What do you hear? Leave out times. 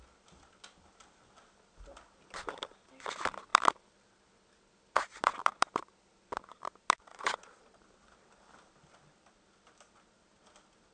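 Scratchy rustling and scraping as a handheld camera is handled and moved about, in two loud clusters of rough bursts, with a few soft thumps before them.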